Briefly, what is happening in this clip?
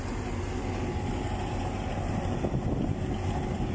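Diesel engine of a Caterpillar excavator running steadily under load as it digs sand out of the pipeline trench.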